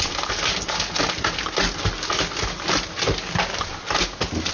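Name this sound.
slime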